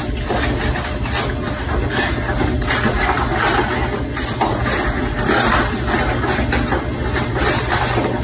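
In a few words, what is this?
paper bag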